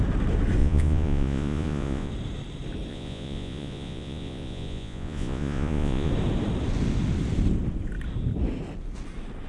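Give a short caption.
Wind buffeting the microphone of a camera held out from a tandem paraglider in flight.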